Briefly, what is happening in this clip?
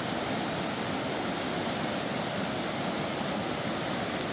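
Waterfall cascade: whitewater rushing and splashing over rock in a steady, loud roar.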